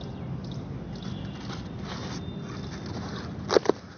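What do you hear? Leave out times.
Steady outdoor background hum.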